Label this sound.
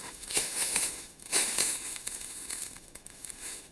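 footsteps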